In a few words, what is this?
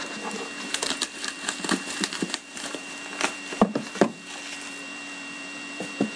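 shrink wrap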